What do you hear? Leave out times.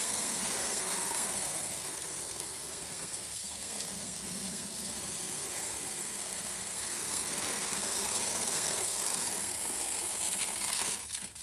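A stream of water from a garden hose spraying onto a pleated pool filter cartridge and the concrete around it, a steady splashing rush that swells and eases as the stream moves.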